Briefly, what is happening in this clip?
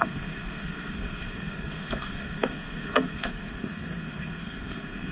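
Hands sloshing and scooping in shallow standing floodwater while clearing debris from a clogged roadside drain, with a few sharp clicks.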